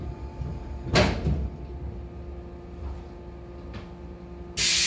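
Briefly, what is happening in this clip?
A 415-series electric train coming to a stop, heard from inside the car.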